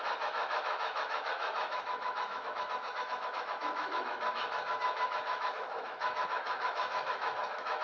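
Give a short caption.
Loud, steady hiss like static, with a faint steady tone in it.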